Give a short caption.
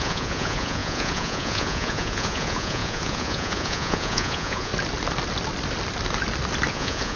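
Rain in a forest: a steady patter with many small drops ticking on leaves and branches. A bird gives a few short, high, thin calls late on.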